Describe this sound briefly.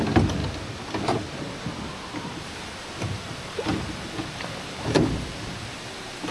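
Rental rowboat on the river.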